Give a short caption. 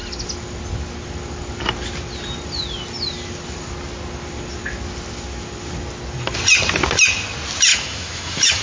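Crimson-crested woodpecker pecking at wood.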